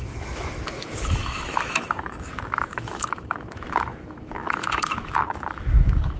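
Scattered small clicks, rustles and scrapes from handling a spinning rod and reel while walking and making a cast, with a low rumble about six seconds in.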